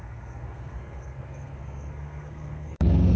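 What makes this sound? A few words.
machine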